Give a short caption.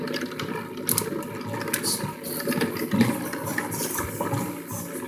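Toy tornado machine running on its strong fan setting: a steady rushing whir with irregular short clicks and ticks throughout.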